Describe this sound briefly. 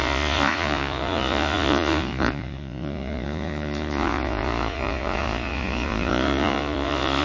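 Small dirt bike engine revving up and down as it rides through snow, its pitch rising and falling again and again.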